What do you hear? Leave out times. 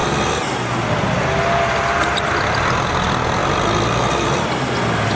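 Kubota M6040SU tractor's diesel engine running steadily under load as it drives a rear rotary tiller through field soil, its note wavering slightly up and down.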